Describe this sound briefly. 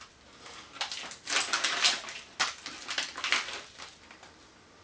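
Tan plastic MRE component pouch being torn open and handled.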